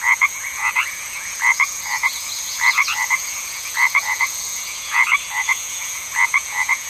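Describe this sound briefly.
Frogs croaking at night.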